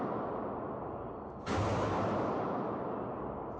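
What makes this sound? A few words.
revolver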